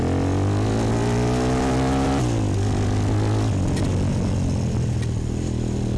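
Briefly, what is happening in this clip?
Bashan 250 quad's engine running under way on a dirt track.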